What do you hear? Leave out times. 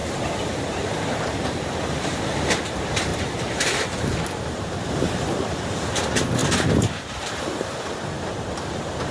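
Typhoon wind blowing hard and steadily, swelling in gusts, with scattered sharp knocks and clatters throughout.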